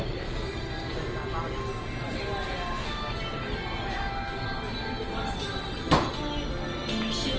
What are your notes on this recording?
Walking through the market, Walking in a small alley, Traditional small market